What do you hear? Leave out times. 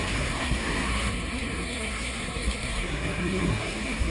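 Sailboat hull cutting through chop under spinnaker, the bow wave rushing and hissing along the side, with wind buffeting the microphone.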